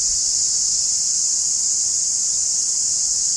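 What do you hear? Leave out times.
Forest insects chirping in a steady, high-pitched chorus.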